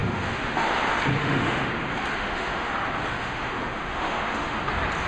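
Ice hockey game on an indoor rink: a steady noisy wash of play, with one sharp knock near the end.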